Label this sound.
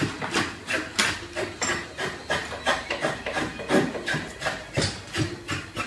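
hand tool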